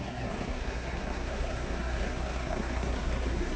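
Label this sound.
crossing bell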